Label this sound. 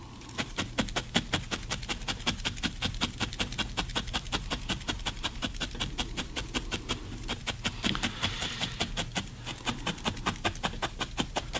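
felting needle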